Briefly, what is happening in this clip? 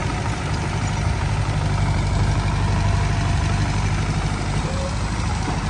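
Komatsu D20P bulldozer's diesel engine running steadily, with a faint whine that comes and goes.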